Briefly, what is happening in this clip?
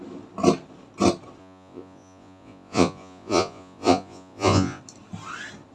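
Fabric shears cutting through fabric around a paper pattern.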